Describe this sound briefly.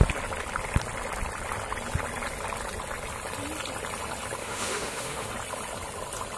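Fish curry boiling in a wok over a wood fire: a steady, dense bubbling and crackle.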